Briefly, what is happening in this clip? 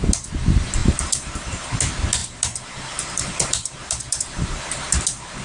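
Computer keyboard being typed on: quick runs of key clicks with short pauses between them, as commands are entered at a terminal.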